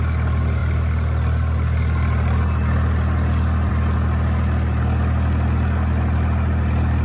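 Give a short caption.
Swaraj farm tractor's diesel engine running steadily under load while pulling a disc harrow through tilled soil.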